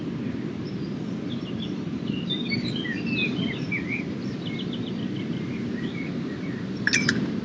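Small birds chirping and singing over a steady low background noise. Near the end there is a click, then a much louder noise cuts in suddenly.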